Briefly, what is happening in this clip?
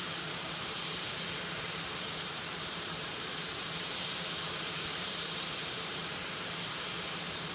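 Basler BT-67's Pratt & Whitney Canada PT6A-67R turboprop engines running steadily at ground idle: a loud, even turbine hiss and high whine over a low hum.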